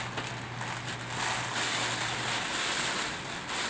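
Rustling and crinkling of plastic product packaging being handled, in uneven swells, over a low steady hum.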